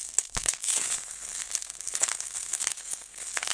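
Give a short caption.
A bag being scrunched and crumpled in the hands close to a clip-on lavalier microphone.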